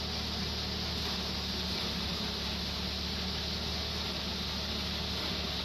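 Tractor-powered paddy thresher running steadily under load: a constant low mechanical drone with a dense rush of air and straw blowing through the machine.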